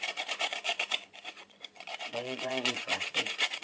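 Food being rubbed across a hand grater: fast, repeated rasping strokes, several a second, with a short pause about halfway through.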